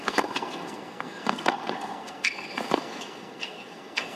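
Tennis rally on a hard court: sharp pops of racket strikes and ball bounces, one about every second, some in quick pairs, with short shoe squeaks on the court between them.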